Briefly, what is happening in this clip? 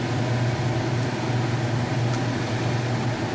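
Spray booth exhaust fan running with a steady hum.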